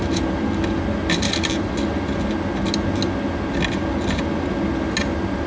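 Light clicks and taps of laparoscopic grasper tips against a bowl and the beads in it: a quick cluster about a second in, then single clicks, the sharpest about four and a half seconds in. A steady low hum lies underneath.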